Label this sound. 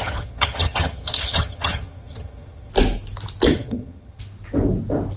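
plastic bag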